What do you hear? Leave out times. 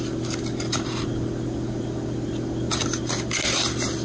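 Trading cards being slid and flipped through in the hands: a few faint soft clicks and rustles.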